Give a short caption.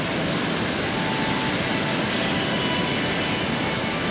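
Steady, unbroken noise of ocean surf breaking along a long sandy beach, heaviest at the low end.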